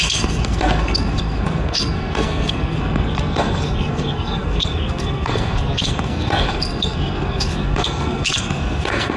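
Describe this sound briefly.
Tennis balls being hit with racquets and bouncing on a hard court during rallies.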